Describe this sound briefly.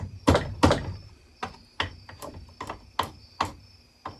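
Hammer tapping a washer along the groove of a chainsaw bar, metal on metal, to spread pinched bar rails. More than a dozen sharp taps at uneven spacing.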